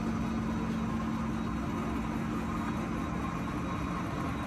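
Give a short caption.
Waste-fiber needle punching felt production line running.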